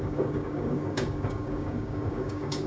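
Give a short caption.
Huwa Deluxe 65 washing machine on its wash cycle.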